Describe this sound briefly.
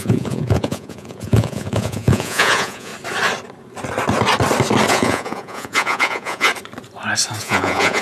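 Close-miked rustling, scratching and crackling as a small white package is handled right by a sensitive microphone, an irregular run of dense crackles and clicks.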